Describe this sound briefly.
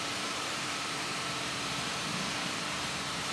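Steady road traffic noise from a nearby street.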